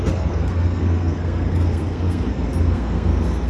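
Low, steady rumble of outdoor street ambience picked up on a phone microphone while walking, with a few faint ticks.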